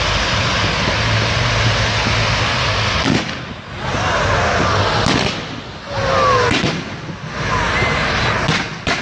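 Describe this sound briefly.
Low-noise display fireworks: a steady rushing hiss from a ground fountain.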